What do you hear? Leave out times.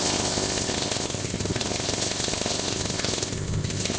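Small outrigger-boat engine running at low throttle with an even, rapid pulse.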